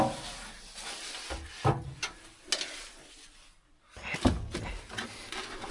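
Clunks and knocks from disconnecting a truck's old batteries: several separate sharp thumps, about half a second, two and four and a half seconds in.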